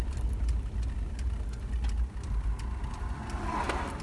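Car driving along a road, heard from inside the cabin: a steady low rumble of engine and tyres with scattered light clicks.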